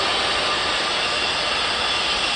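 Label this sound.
train horn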